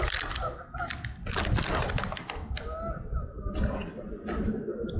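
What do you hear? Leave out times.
Plastic packaging of fishing baits being handled: crinkling and clicking in irregular bursts, with a steady low rumble underneath.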